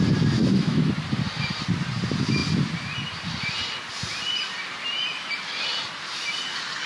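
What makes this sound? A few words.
bird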